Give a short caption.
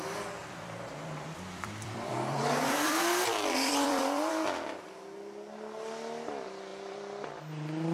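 A series of sports cars accelerating hard away one after another, each engine revving up through the gears with its pitch climbing and dropping back at the shifts.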